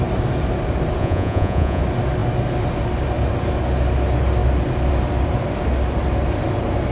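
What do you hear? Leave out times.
Steady hum of running building machinery with an uneven low rumble underneath and a few faint steady tones in it.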